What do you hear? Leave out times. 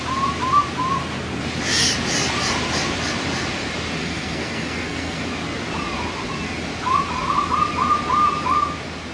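Birds chirping and singing.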